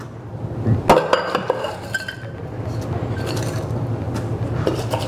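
Crushed ice tipped from a metal shaker tin into a cocktail glass. There is a sharp clink about a second in and a few quick clinks after it, then a steady rustle of ice sliding in with scattered small clinks.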